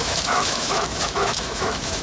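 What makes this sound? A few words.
dog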